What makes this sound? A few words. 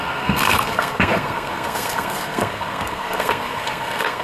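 tape runner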